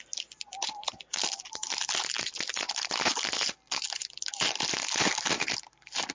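Shiny plastic wrapper of a Donruss basketball card pack crinkling and crackling as it is torn open by hand, in two loud stretches with a brief break about three and a half seconds in.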